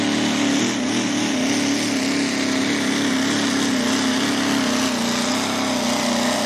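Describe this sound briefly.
Diesel pickup truck pulling a sled at full throttle.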